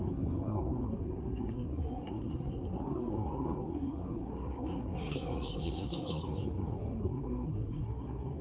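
Birds calling outdoors: scattered short chirps, and about four and a half seconds in one bird gives a loud, rapid trill of quickly repeated notes lasting about a second and a half. Under them runs a steady low rumble.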